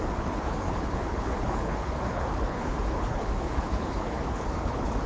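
Steady rushing outdoor noise: a deep rumble under an even hiss, with no single event standing out.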